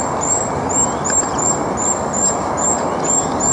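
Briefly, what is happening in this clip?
River water running steadily.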